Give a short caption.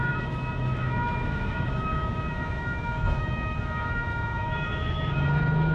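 Italian two-tone emergency sirens, from a Polizia di Stato Fiat Bravo patrol car and an Automedica medical car, alternating evenly between two pitches.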